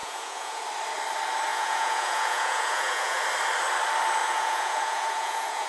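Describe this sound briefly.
Bissell ProHeat Advanced upright carpet cleaner running as it is pushed over the carpet.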